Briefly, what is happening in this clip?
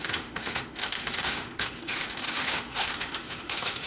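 Aluminum foil crinkling and crackling in quick, sharp rustles as it is peeled back off a baking pan.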